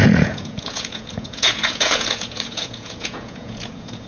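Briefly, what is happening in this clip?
Donruss Optic basketball trading cards being flipped through by hand, a run of small clicks and slides of card against card with crinkly rustling.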